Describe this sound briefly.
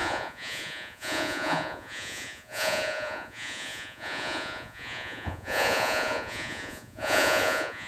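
A woman breathing hard through a kettlebell squat-and-press set.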